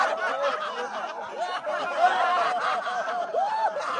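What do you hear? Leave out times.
A group of people laughing together, many laughs overlapping without a break.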